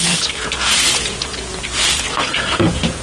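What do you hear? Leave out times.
A thin walnut guitar side being pressed and worked around a hot bending iron by hands in leather-palmed work gloves.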